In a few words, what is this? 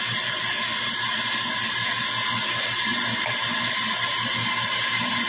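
hiss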